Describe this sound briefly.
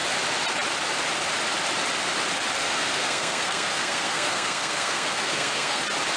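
Heavy rain falling steadily, a dense even hiss.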